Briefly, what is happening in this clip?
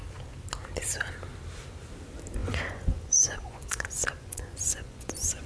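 Soft whispering close to a foam-covered microphone, broken by scattered sharp clicks and taps.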